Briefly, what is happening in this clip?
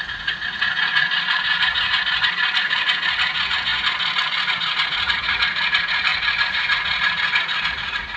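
HO scale Atlas ALCO model diesel locomotive's factory sound decoder playing a running diesel engine through its small speaker as the train moves, with the light clatter of model wheels on track.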